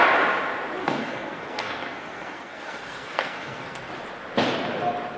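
Ice hockey play: a loud bang just after the start that rings out for about a second, then several lighter clacks of sticks and puck over a steady background murmur.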